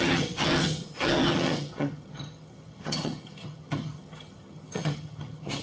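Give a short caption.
Hand tools on the rear suspension of a side-by-side.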